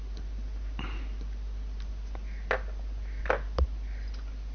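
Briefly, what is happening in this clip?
A few small clicks and taps of hand tools working on a circuit board at a workbench, the last with a soft low knock, over a steady low electrical hum.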